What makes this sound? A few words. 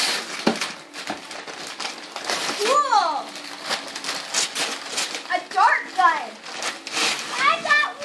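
wrapping paper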